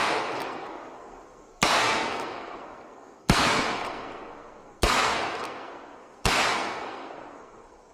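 Colt Single Action Army revolver fired five times, one shot about every second and a half, each report trailing off in a long echo.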